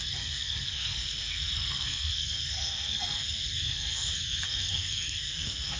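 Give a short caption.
Steady, high-pitched chorus of insects, with a low background rumble and a few faint ticks.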